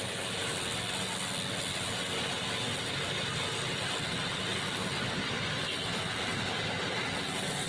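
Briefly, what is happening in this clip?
High-pressure water jet hissing steadily as it blasts wet concrete church steps, with an engine running steadily underneath.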